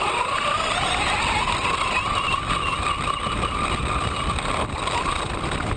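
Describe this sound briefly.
Brushless electric motor of a Traxxas E-Revo RC truck whining, its pitch rising and falling with the throttle, over the rumble and rattle of the truck running over rough ground, heard from on board.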